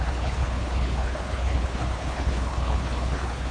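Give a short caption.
Fast floodwater rushing and churning, a steady hiss with a constant low rumble beneath it.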